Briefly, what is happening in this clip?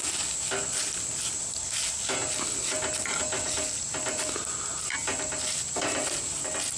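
Wire tongs stirring leafy greens in a small stainless steel pot of near-boiling water, with scattered sharp clinks of metal against the pot rim and sides.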